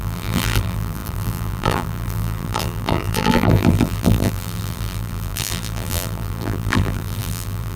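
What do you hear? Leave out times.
Kitchen knife slicing red Japanese wieners on a plastic cutting board.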